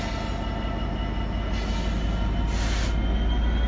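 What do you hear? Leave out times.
Class 66 diesel locomotive pulling away from a standstill with a loaded freight train: a deep steady engine rumble.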